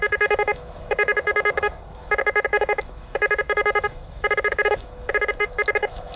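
Golden Mask Coin Killer metal detector with a 9-inch Spider coil beeping in one-tone mode as the coil is swept over a line of coins among nails. Each sweep gives a stuttering burst of quick beeps about half a second long, roughly once a second. The nails are discriminated out, so the beeps mark the coins.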